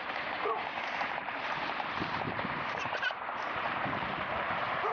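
Steady jet engine noise of a Boeing 787 Dreamliner on the runway, with a crackle running through it. A few short yelping calls sound over it, one about a second in and others near the end.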